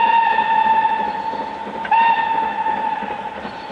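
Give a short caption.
Steam whistle of BR Standard Class 4 2-6-4 tank locomotive 80097.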